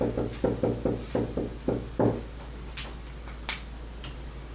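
Dry-erase marker writing kanji on a whiteboard: a quick run of tapping strokes, about five a second, for the first two seconds. A few light clicks follow near the end as the markers are handled.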